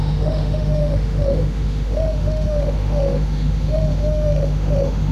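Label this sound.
dove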